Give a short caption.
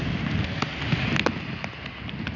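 Heavy rain driven by strong wind: a dense patter of raindrops striking close to the microphone.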